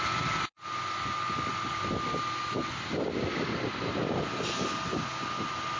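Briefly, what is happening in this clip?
Putzmeister pump machinery running, a steady drone with a constant high whine.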